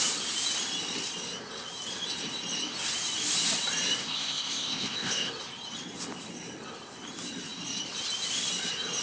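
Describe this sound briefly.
John Deere 3020 tractor running as it drives across the hayfield.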